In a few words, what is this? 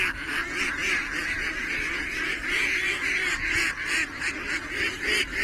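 duck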